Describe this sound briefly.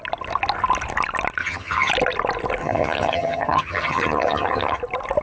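Sea water sloshing, gurgling and crackling around a camera held at and just under the surface.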